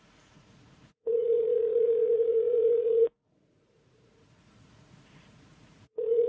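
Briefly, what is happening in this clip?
A telephone line during a call transfer: a quick run of touch-tone keypad beeps as a number is dialed.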